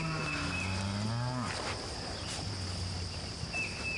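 A heifer moos once, a call of nearly two seconds that rises in pitch at its end.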